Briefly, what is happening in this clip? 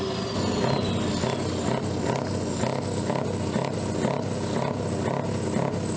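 Scania 143's 14-litre V8 diesel engine running loud and steady, with an even, rhythmic beat as the tractor unit rolls slowly.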